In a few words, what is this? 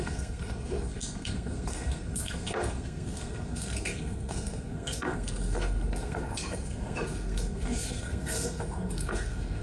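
dishes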